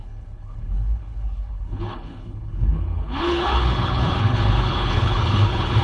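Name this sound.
car engine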